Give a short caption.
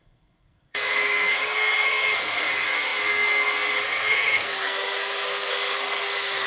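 Belt sander clamped upside down as a bench sander, running steadily while a small wooden block is pressed onto the belt.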